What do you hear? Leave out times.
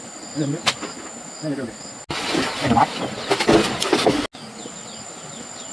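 Insects droning on one steady high note, with rows of short falling chirps.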